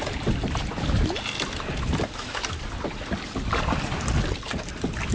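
Wind buffeting the microphone and water sloshing and lapping against a small fishing boat's hull: irregular, rumbling noise with scattered small splashes and knocks and no steady engine tone.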